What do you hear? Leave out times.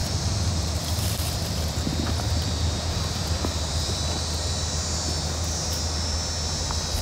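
Steady chorus of insects trilling, high-pitched and unbroken, over a low steady rumble.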